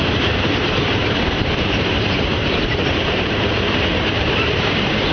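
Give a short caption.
Freight train of autorack cars rolling past, a steady rumble of wheels on rail.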